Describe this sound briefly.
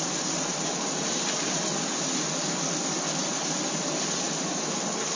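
Beef burger patties frying in a pan, a steady high hiss of sizzling fat.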